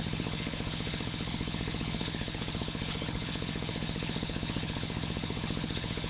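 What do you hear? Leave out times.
Large bench-mounted circular saw running and cutting through sengon wood: a steady machine hum under the hiss of the blade in the wood.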